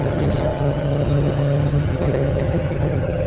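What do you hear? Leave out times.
Running sound inside a Tobu 10030-series electric train slowing down.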